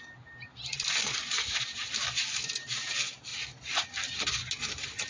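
Air and brake fluid sputtering out of an opened brake caliper bleeder screw with the pedal held down: a crackling hiss with many sharp clicks, starting about a second in. It is the sound of trapped air being purged from the brake line.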